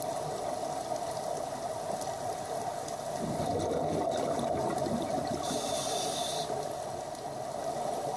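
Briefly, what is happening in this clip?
Scuba diver's regulator breathing heard underwater.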